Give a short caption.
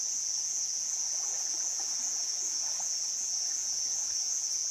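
A steady, high-pitched chorus of insects, one unbroken shrill drone that does not change through the whole stretch.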